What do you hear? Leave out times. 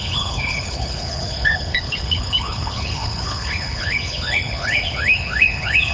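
Birds chirping and calling.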